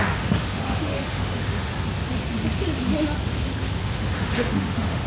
Panke, Wedding, Berlin, Deutschland - Panke, Berlin - at Panke waterside (small stream), children, crows
Panke, Berlin - at Panke waterside (small stream), children, crows.
[I used the Hi-MD-recorder Sony MZ-NH900 with external microphone Beyerdynamic MCE 82]